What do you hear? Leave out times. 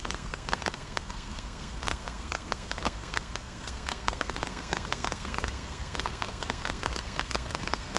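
Steady rain, with a dense, continuous patter of close raindrop ticks over a hiss of falling rain.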